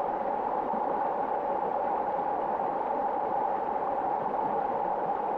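Shallow mountain stream flowing over rocks and stones, a steady, even rushing of water.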